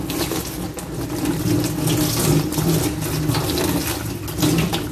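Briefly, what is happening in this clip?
Kitchen tap running into a stainless steel sink while raw crabs are rinsed by hand over a plastic colander, with scattered knocks and clicks as the crabs are handled.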